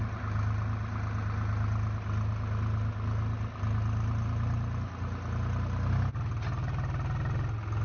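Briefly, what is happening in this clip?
Tractor's diesel engine running just after being started.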